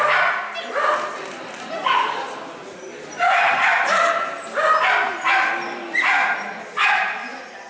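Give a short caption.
Small dog barking excitedly in quick runs of short, high yaps, in bouts with brief pauses between them.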